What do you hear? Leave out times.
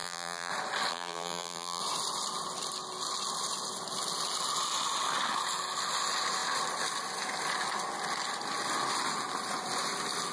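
Case TV380 compact track loader running a forestry mulcher head, its engine under load and the rotor shredding buckthorn brush with a steady dense rush and a few sharp cracks.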